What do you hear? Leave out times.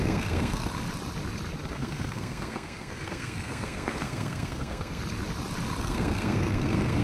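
A column of motorcycles, mostly Harley-Davidson V-twin cruisers, riding past one after another with a loud, deep engine rumble.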